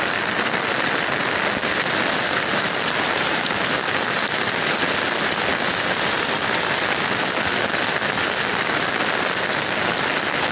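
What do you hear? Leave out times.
Steady monsoon rain falling, a constant hiss of rainfall with scattered drops.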